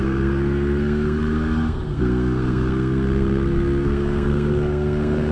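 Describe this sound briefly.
Honda motorcycle with an aftermarket GRS exhaust accelerating hard up through the gears.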